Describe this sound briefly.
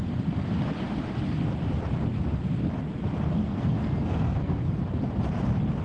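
Strong gusty wind buffeting the microphone, a loud steady low rumble that rises and falls with the gusts.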